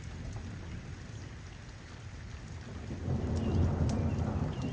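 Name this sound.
thunderstorm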